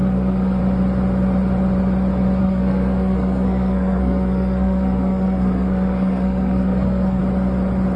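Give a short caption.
Mini skid steer engine running steadily at high throttle while the machine pushes a land leveler attachment through soil.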